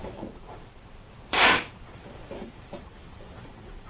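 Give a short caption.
Scissors cutting through fabric.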